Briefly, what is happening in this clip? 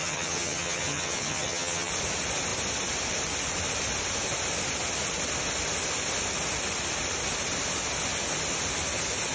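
Small waterfall pouring over a low rock ledge close by: a steady, loud rush of falling white water.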